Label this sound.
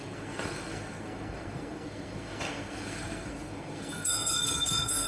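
twine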